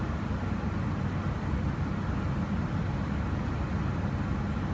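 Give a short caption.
Steady, even rush of airflow and engine noise inside an airliner's flight deck in cruise.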